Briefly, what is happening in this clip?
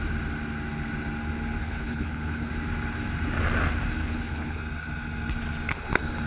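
Zipline trolley pulleys whining along the steel cable.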